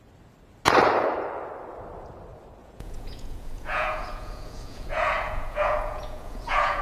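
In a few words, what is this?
shotgun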